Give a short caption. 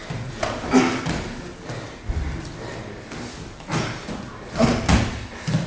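Bodies thrown onto padded training mats, each landing with a heavy thud and slap.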